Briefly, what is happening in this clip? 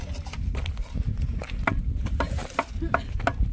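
Mason's steel trowel tapping and chipping a concrete block at a wall.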